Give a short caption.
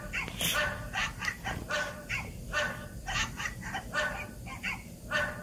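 Recorded dog barks played through a smartphone's speaker from a dog bark app: many short barks, often in quick runs.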